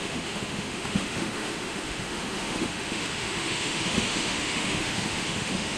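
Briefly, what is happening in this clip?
Dog sled gliding over snow.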